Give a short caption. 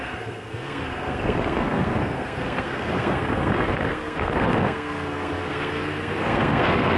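Snowmobile engine revving up and down as it is ridden through deep powder snow, its pitch rising and falling with the throttle.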